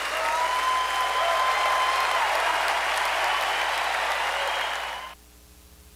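A steady noisy wash with a faint held tone, part of the countdown's background soundtrack, that cuts off abruptly a little over five seconds in.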